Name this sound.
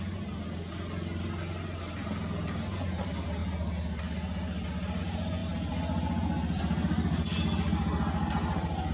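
vehicle engine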